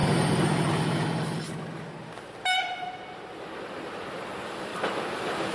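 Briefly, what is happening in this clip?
MLW MX-627 diesel locomotive engine running with a steady low drone as it moves off.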